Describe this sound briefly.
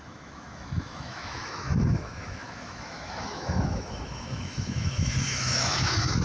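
A car passing close by on the road.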